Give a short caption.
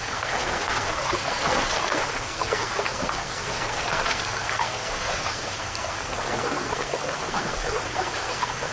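Shallow creek water running over a gravel riffle, faint, with louder splashes of water a few times.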